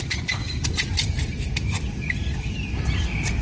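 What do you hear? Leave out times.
Tennis shoes squeaking and scuffing on a hard court during footwork drills.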